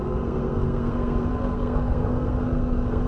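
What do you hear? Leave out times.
Off-road desert race car's engine running hard at steady high revs, heard from inside the cockpit over a heavy rumble from the rough track.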